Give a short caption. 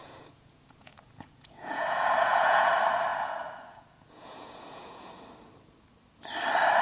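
A woman's slow, audible yoga breathing.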